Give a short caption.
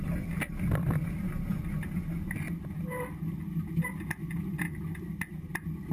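Flexi-coil 5000 air drill with Agmaster seed boots working through stubble: a steady low drone under constant rattling and scraping from the shanks and openers in the soil.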